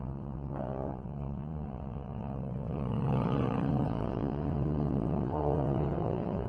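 A car engine running, rising in pitch and loudness about three seconds in and easing off again, with another smaller rise and fall near the end.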